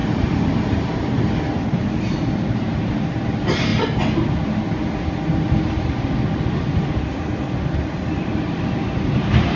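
A Sydney Trains C-set double-deck electric train running along the track, heard from inside the carriage: a steady rumble of wheels on rail. A brief rushing noise comes about four seconds in, and a short louder burst with a thump comes near the end.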